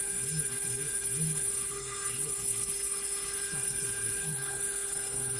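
800-watt CNC router spindle milling aluminium at a slow 200 mm/min feed: a steady high whine with a low wavering hum repeating about twice a second, over the hiss of the sprayed water-and-air coolant mist.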